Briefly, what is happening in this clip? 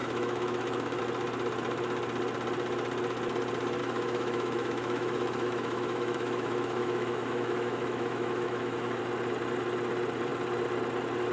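Home-movie film projector running with a steady mechanical whirr and hum.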